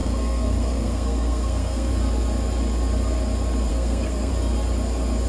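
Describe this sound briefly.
Steady hum and hiss of the nebulizer and oxygen equipment pumping medicated mist into a veterinary oxygen cage during inhalation therapy, with no breaks or changes.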